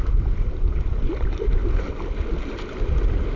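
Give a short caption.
Water rushing along the hull of a Tartan 37 sailboat under sail, with wind buffeting the microphone: a steady, low rushing noise.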